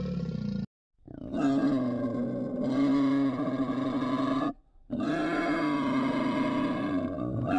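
Two long animal calls, each about three seconds, separated by a brief pause, after a short tail of an earlier call that cuts off just under a second in.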